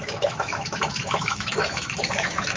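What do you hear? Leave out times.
Water splashing and dripping: a steady patter of small drops.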